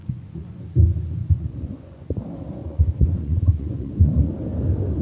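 A series of irregular, low thumps and bumps from a wired microphone being handled and passed along the panel table to the next speaker.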